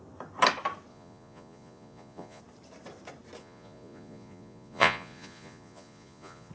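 Two sharp knocks, about half a second in and again about four seconds later, with lighter taps and scuffs between: a person climbing over a wooden garden gate and moving about on patio paving.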